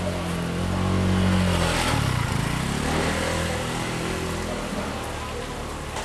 Via Cardinale Dusmet, Catania CT, Italy - Fish Market
Fish Market under the railway, cleaning of the place.